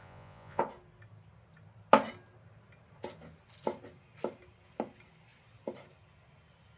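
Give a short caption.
Cleaver chopping dried Chinese mushrooms on a chopping board: irregularly spaced sharp knocks, some much louder than others.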